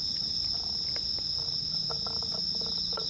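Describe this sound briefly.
Insects singing in a steady, high, continuous trill, over irregular small clicks and smacks of a cat eating wet food from a tin can, its face pushed into the can.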